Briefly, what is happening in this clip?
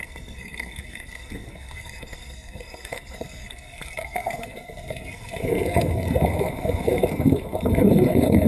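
Underwater sound heard through a camera housing: a faint steady water noise with a few sharp knocks.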